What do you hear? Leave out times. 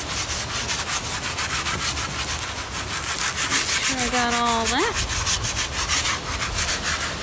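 Flat bristle brush stroking varnish back and forth across an oil painting's surface.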